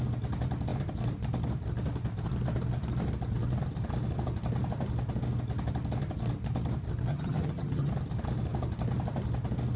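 Vehicle engine idling steadily, heard at the exhaust, with a rapid, even pulsing exhaust note.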